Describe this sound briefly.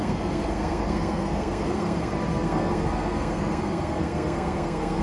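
A steady low machine drone with a faint hum in it, unchanging throughout, from running machinery on an airport apron.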